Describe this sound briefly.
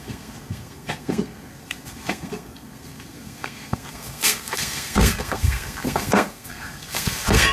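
Scattered thumps and knocks of a person walking about indoors.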